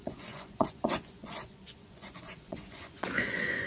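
Pencil writing numbers on paper: faint, short strokes with small pauses between them.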